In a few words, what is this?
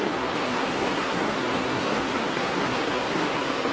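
rain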